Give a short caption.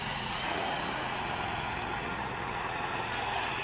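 Scag Turf Tiger zero-turn riding mower's engine running steadily as the mower is driven about, its sound swelling and easing as it moves.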